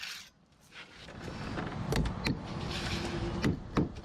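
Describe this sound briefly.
A power tool runs with a steady high whine.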